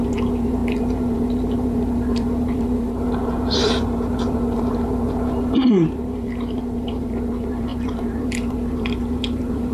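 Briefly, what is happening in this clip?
Eating sounds close to the microphone: odong noodles in sardine soup being slurped and chewed, with small scattered clicks, over a steady low hum.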